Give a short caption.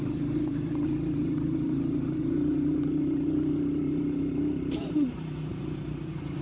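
Motorcycle engine running under way, a steady drone that climbs a little.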